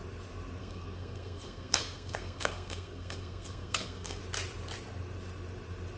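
A deck of cards being shuffled by hand: a quick, irregular run of sharp card snaps and clicks starting about two seconds in and dying away shortly before the end, the first snap the loudest.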